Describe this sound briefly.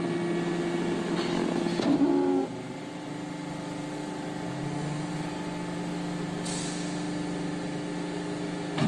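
Hydraulic power pack of an Enerpat HBA-SB220 sawdust baler running with a steady hum while the ram pushes a compressed sawdust bale out of the chamber.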